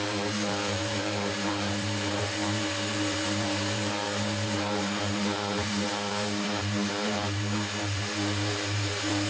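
Random orbital sander with a dust-extraction hose running steadily, dry-sanding cured clear coat on a carbon-fibre roof with 500-grit Kovax abrasive to flatten it to an even matte for re-lacquering. A steady low motor hum with an even hiss above it.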